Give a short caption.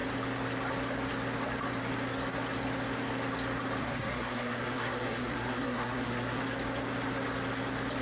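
Recirculating aquarium system running: water pouring and trickling steadily into the tanks, with a steady low hum underneath.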